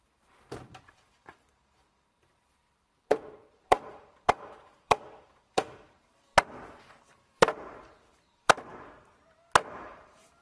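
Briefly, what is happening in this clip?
Wooden mallet striking timber beams, knocking the joints of a wooden house frame together: a few light taps.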